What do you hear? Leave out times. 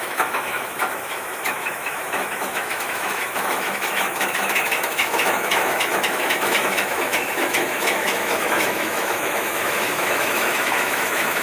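Covered hopper freight cars rolling slowly along a yard track, their steel wheels clicking irregularly over the rails with a low rumble that grows gradually louder.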